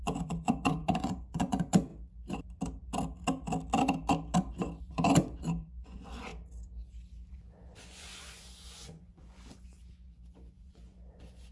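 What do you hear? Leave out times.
Scissors cutting a patch of woven fiberglass cloth to size, in bursts of snips with a quick run of short cuts in the latter half, and the cloth rubbing as it is handled and pressed flat by hand. A faint steady low hum sits underneath.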